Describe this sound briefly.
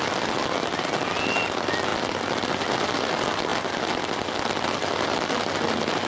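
Steady rain, a dense, even patter of drops that does not let up.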